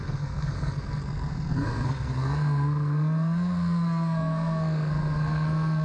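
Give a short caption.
Snowmobile engine running at speed under the rider.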